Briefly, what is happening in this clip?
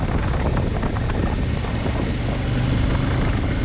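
KTM 1190 Adventure's V-twin engine running at road speed, with wind noise on the microphone.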